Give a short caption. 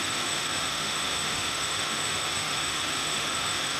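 Steady hiss with a faint, thin high-pitched electrical whine: the background noise of a webcam microphone, with no other sound in it.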